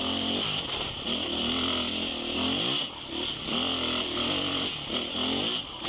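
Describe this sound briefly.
Husqvarna 501 Enduro's single-cylinder four-stroke engine under way on a dirt trail, its pitch rising and falling over and over as the throttle is worked.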